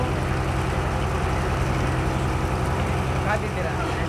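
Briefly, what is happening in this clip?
Steady low drone of an idling engine.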